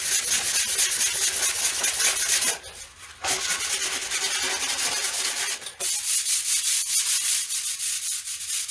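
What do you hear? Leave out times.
Body filler on a car fender being hand-sanded with sandpaper on a block: a rasping hiss in quick back-and-forth strokes, stopping briefly now and then.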